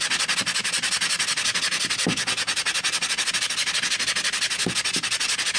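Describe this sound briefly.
A hand sanding block rubbed quickly back and forth along the glued paper edges of a recipe box, sanding them smooth.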